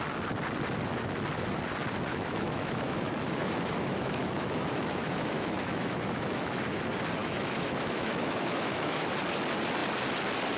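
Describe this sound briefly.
Steady wind rush over the microphone of a motorcycle-mounted camera riding at road speed, with the BMW R nineT's running engine beneath it.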